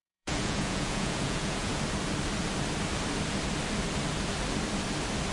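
Loud, steady hiss of static-like noise that cuts in abruptly from dead silence less than half a second in, with no pitch or rhythm.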